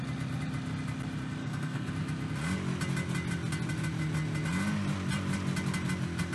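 IZh Jupiter two-cylinder two-stroke motorcycle engine running at idle with the right cylinder firing only every other stroke, a misfire traced to a faulty ignition coil. The revs lift slightly about two-thirds of the way through.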